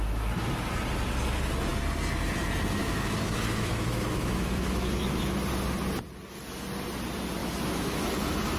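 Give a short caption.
Steady road noise from a car driving on wet city streets: engine drone and tyre hiss with passing traffic. The sound is broken by three brief, sudden dropouts.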